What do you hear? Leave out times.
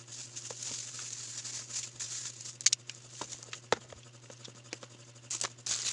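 Plastic packaging and bubble wrap crinkling and rustling as they are handled, with scattered clicks and short louder crinkles.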